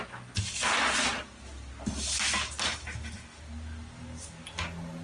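Kraft paper rustling as a pattern piece is handled on a table, followed by two light clicks or taps, over a faint steady hum.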